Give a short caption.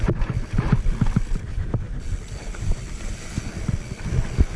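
Mountain bike riding downhill on a dry dirt trail: tyres rolling over dirt and rocks while the chain, suspension and frame rattle and clatter, with wind on the microphone.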